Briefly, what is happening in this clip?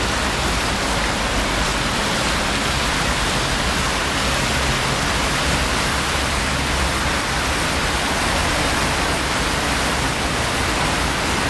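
Steady rush of water from a fountain's row of jets splashing into its basin.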